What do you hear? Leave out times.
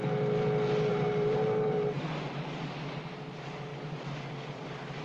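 A ship under way: water rushing and splashing past the bow over a steady low engine hum.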